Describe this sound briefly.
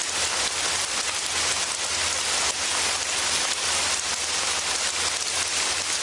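Heavy rain falling steadily: an even, unbroken hiss with no thunder or breaks.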